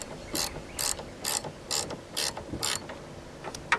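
Ratcheting spanner tightening the nut on a car battery's negative terminal clamp: about seven ratchet clicks at roughly two a second, then a couple of sharper metal clicks near the end.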